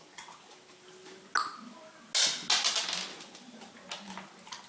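Wooden kitchen cabinet door pushed shut by a dog: a sharp click about one and a half seconds in, then a loud bang as the door shuts, followed by about a second of rattling and smaller knocks.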